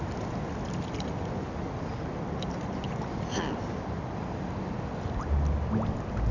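Lake water gurgling and lapping as mute swans feed with their heads underwater, with small scattered splashes, low rumbles in the second half and a brief louder splash near the end.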